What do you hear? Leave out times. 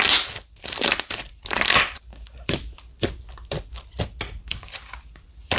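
White slime topped with clay fruit slices being stretched, folded and pressed by hand, giving a run of sharp sticky pops and clicks.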